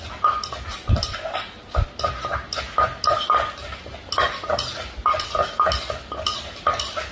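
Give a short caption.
Wooden pestle pounding papaya salad in an earthenware mortar.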